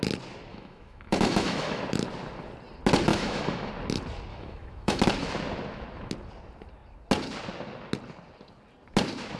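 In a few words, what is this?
fireworks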